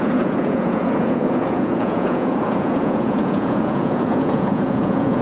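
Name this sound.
miniature locomotive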